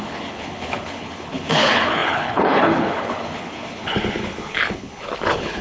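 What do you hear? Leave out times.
Irregular knocks, bumps and scraping as a PVC float tree and its float-switch cables are lowered into a plastic septic tank riser and handled inside it, with indistinct low talk.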